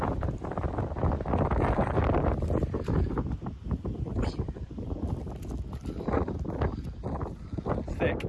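Wind buffeting a phone's microphone in loud, gusting rumbles.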